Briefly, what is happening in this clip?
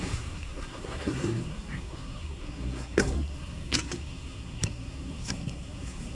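Knocks and thumps in a fishing boat at uneven spacing, over a low rumbling handling noise, as a big flathead catfish is brought aboard.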